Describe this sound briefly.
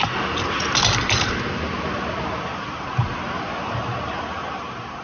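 Handling noise from a hand tool and a wooden block.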